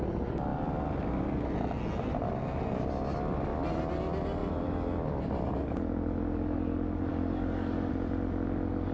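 2009 Suzuki DR-Z400SM single-cylinder supermoto engine running under the rider as the bike accelerates, its pitch rising through the middle. About two-thirds in the note drops suddenly and then holds steady as the bike cruises.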